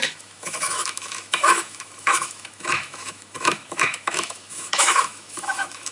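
Chef's knife chopping dark and white chocolate on a wooden cutting board: irregular sharp knocks of the blade striking the board, one to two a second with short pauses between.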